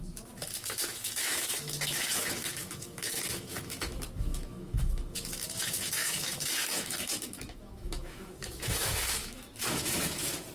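Foil trading-card pack wrappers crinkling and tearing as packs are opened, with cards handled in irregular bursts. A few dull knocks near the end.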